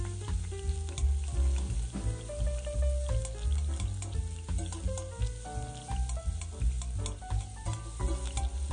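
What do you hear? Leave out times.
Ginger, garlic and onion sizzling and crackling as they sauté in hot oil in a stainless steel pot, stirred with a metal ladle.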